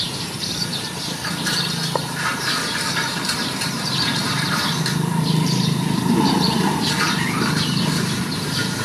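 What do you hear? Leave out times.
Outdoor ambience of birds chirping in quick, repeated calls, over a faint steady low hum.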